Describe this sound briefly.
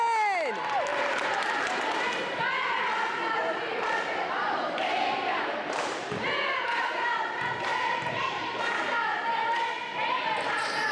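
A basketball being dribbled and bouncing on a hardwood gym floor, with spectators' voices and chatter echoing in the hall throughout.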